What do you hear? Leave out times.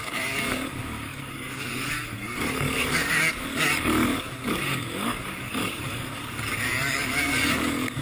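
Motocross bike engines revving up and down, growing louder and fading again several times as bikes pass.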